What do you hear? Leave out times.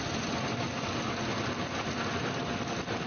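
Wire-fed robotic arc welding: the arc runs continuously with a steady hiss while the robot lays a weaving (swing-arc) weld. A faint steady whine sits underneath.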